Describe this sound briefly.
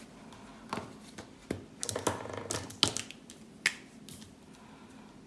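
Banknotes and paper cash envelopes rustling and crinkling as they are handled on a table.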